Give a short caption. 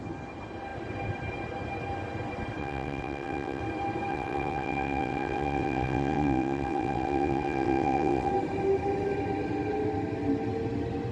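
Electric trains moving through a station.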